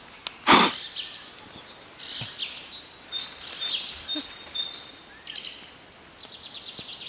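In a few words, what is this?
birds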